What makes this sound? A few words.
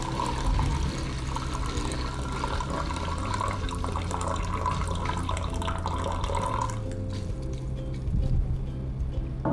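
pouring water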